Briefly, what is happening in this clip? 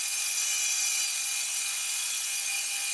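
Band saw running steadily as it cuts a curved outline through a thick block of wood, a steady high whine that does not change.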